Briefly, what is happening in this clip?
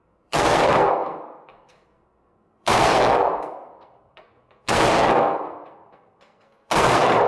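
Ten shots from a semi-automatic 5.56×45mm carbine with an 11.5-inch barrel, each ringing out in the echo of an indoor range.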